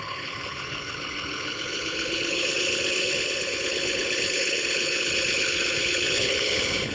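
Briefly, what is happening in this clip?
Radio-controlled tracked dump truck driving over gravel.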